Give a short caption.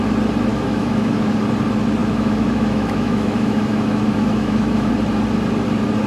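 A steady low hum made of several even tones.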